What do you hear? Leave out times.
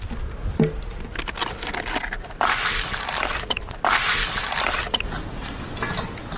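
Butter wrapper paper crinkling and rubbing against a large aluminium cake pan, with fingers smearing butter over the metal to grease it, in bursts of rustling.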